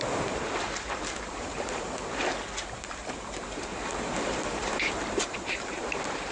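Water rushing and splashing along the hull of a small sailboat under way at sea, with wind on the microphone. Short splashes come through the steady rush, the loudest about five seconds in.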